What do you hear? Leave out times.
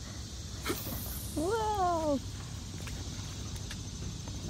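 Lakeside outdoor ambience with insects droning steadily.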